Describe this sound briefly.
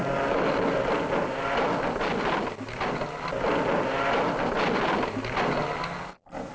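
Small BMC saloon car engines revving hard over rough dirt ground, the engine note climbing and falling as the drivers work through the switchback.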